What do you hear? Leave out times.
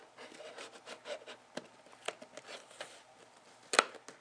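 Hands handling a cardboard box and its plastic-bagged contents: plastic bags crinkling and cardboard flaps rustling and scraping, with scattered sharp taps and clicks.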